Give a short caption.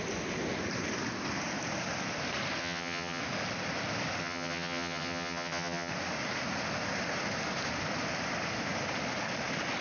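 A river swollen in flood, rushing and churning through a concrete weir and down its channel: a steady, loud rush of water.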